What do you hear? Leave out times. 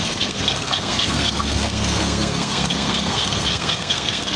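Heavy rain drumming on a tin roof, a dense, steady patter.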